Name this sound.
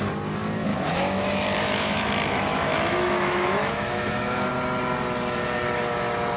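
drag car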